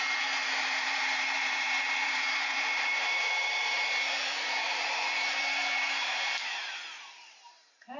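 Small handheld hair dryer blowing steadily, with a steady hum and a higher whine over the rush of air. About six and a half seconds in it is switched off and the whine falls in pitch as the motor winds down.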